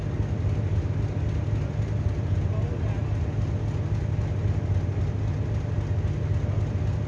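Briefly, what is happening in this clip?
Steady low rumble of a running engine with a faint steady hum above it, unchanging throughout.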